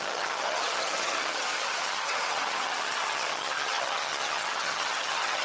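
Thermal-spring water pouring steadily from a wall spout into a tiled bath as it fills, a constant splashing rush.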